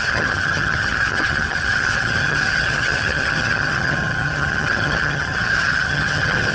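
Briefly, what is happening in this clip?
Water rushing and splashing against a windsurf board as it sails across choppy water, with wind buffeting the microphone.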